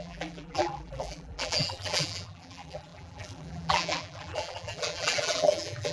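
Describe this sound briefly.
Stainless steel pots, bowls and plates being washed by hand: irregular clinks and knocks of metal on metal, with stretches of scrubbing and scraping.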